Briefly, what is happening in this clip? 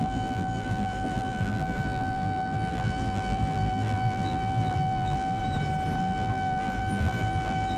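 Level-crossing warning siren sounding one continuous, unbroken high tone over a steady low rumble.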